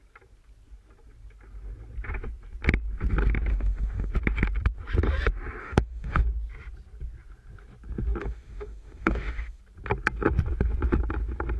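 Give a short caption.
Sea water splashing and slapping against a paddle ski, with wind rumbling on the microphone and scattered sharp knocks.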